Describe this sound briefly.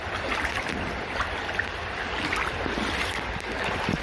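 Footsteps wading through a shallow brook, splashing again and again over the steady rush of flowing water.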